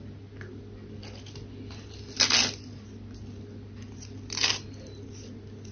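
Crisp lettuce leaves torn by hand: two short ripping crunches about two seconds apart, with a few faint small ticks and rustles between.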